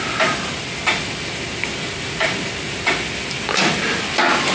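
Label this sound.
grandfather clock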